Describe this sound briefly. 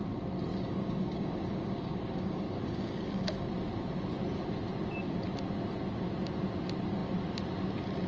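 Car engine running with a steady low hum, heard from inside the cabin. A few faint ticks sound over it.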